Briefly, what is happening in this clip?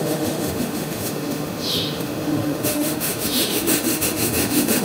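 Red colored pencil scratching back and forth on paper as a drawing is shaded in, faint.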